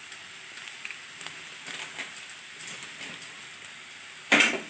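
Soybean chunks and potatoes frying in a steel kadai on a low flame: a faint, steady sizzle with small crackles. A brief, louder noise about four and a half seconds in.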